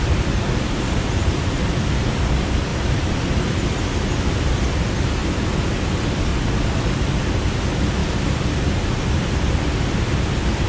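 A mountain stream rushing steadily, an even noise with no pauses or changes.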